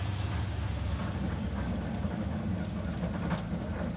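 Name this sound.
V8 engine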